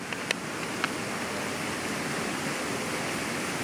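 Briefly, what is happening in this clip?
Fountain jets splashing into the basin: a steady rush of falling water.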